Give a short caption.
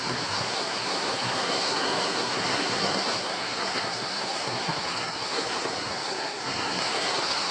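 Sea surf washing and breaking over rocks, a steady rush of water with slight swells.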